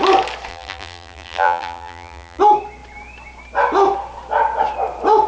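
A dog barking repeatedly: about half a dozen short barks at irregular intervals, with faint bird chirps in the gaps between them.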